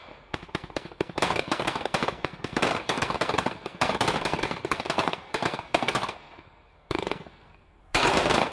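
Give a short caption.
Tornado Power consumer firework cake (battery) firing: volleys of rapid pops and crackles in quick succession, broken by a few short lulls.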